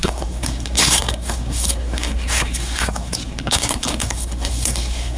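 Soft crinkling and rustling of a thin plastic card sleeve as a trading card is slid into it, with scattered light taps of cards being handled.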